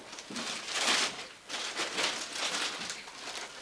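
Irregular rustling and knocking as a person handles belongings on a table and moves about a small room.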